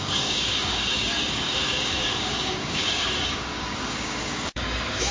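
Power grinder cutting metal, its pitch and hiss swelling and easing as the tool bites into the steel and lets off. It drops out for an instant just before the end.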